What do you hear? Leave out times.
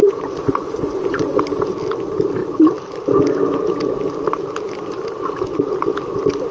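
Underwater ambience heard through the camera: a steady muffled water noise with a dense, irregular crackle of sharp clicks throughout.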